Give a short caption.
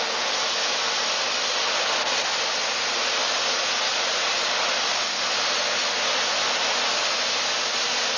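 Steady, even hiss with nothing else heard, starting abruptly at a cut: noise on the soundtrack of an old VHS camcorder tape rather than any sound in the workshop.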